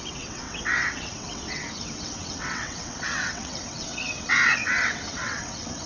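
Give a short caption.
Outdoor bird chorus.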